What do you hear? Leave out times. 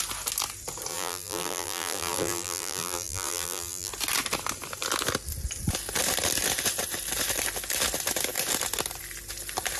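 Hands at work in a kitchen.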